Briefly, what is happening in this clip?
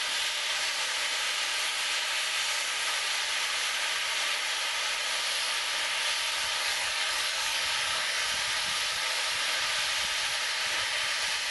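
Standing steam locomotive letting off steam.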